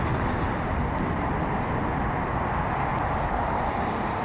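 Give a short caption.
Steady rush of wind and riding noise on a bicycle-mounted camera's microphone, with car traffic on the adjacent road.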